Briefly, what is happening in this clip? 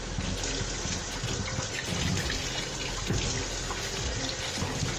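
Kitchen faucet running steadily, its stream splashing over a plastic spatula and a hand into a stainless steel sink. A few light knocks come through.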